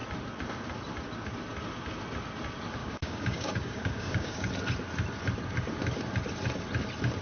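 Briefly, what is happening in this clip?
Tyre-recycling machinery running steadily: conveyor belts carrying rubber crumb and the tyre grinding mill.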